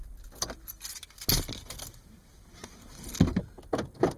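Car keys jangling and clicking in a 2011 Subaru Forester's ignition as they are turned and pulled out, in several short sharp rattles, the loudest around one and a half and three and a half to four seconds in.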